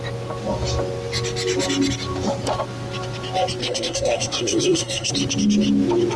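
Felt-tip marker scratching on notepad paper in quick coloring strokes, faint, in two spells of scribbling about one and a half and three and a half seconds in.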